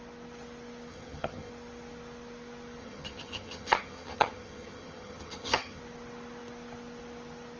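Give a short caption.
Santoku knife slicing through a peeled daikon radish and knocking on a plastic cutting board.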